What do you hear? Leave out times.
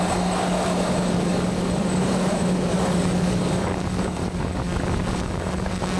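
DJI F450 quadcopter's four brushless motors and propellers buzzing steadily in flight, heard from the camera mounted on the aircraft.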